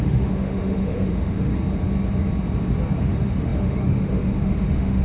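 Steady low hum inside the cabin of a parked Boeing 737-900ER airliner, with passengers' voices murmuring underneath.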